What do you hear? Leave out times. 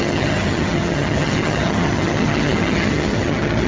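Two freight trains rolling past each other, one of double-stack intermodal cars and one of enclosed autorack cars: a steady, loud rumble of steel wheels on rail, with short high-pitched wheel squeals now and then.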